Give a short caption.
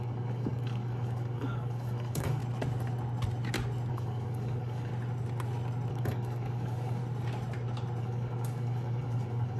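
A steady low hum with no change in pitch, with a few scattered light clicks and knocks of small objects being handled.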